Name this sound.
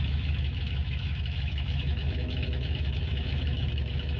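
car engine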